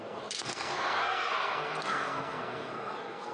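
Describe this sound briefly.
Kendo fencers' high, drawn-out kiai shouts, rising in pitch, with the sharp cracks of bamboo shinai striking each other and the armour, and stamping feet.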